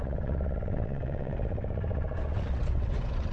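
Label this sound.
boat engine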